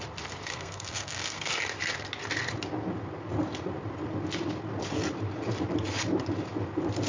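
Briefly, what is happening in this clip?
Dry papery onion skins crackling and tearing as an onion is peeled with a knife.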